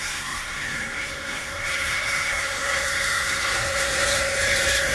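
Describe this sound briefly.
X-Cell 90 radio-controlled helicopter in flight: its nitro glow engine and rotors whine steadily. The pitch slowly rises and falls as it manoeuvres overhead.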